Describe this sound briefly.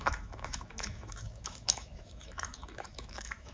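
A cavoodle chewing and crunching pieces of chestnut: a quick, irregular string of small crunches.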